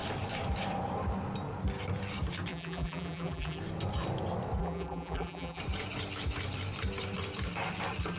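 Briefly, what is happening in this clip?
A wire whisk beating egg yolk and oil in a small stainless steel bowl: a rapid, steady scraping of metal wires against the metal bowl. The oil is being beaten in little by little to emulsify it, as for mayonnaise.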